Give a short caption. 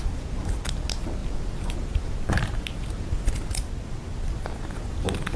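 Small hard-plastic Kinder Joy toy pieces clicking and tapping as fingers handle them and fit the figure onto its stand, in scattered, irregular clicks.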